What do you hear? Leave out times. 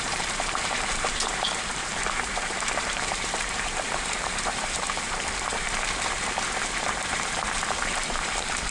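Water boiling hard in a square metal pot on a portable gas stove.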